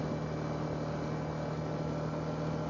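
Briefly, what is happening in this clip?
Small handlebar-steered vehicle's engine idling with a steady rapid pulse.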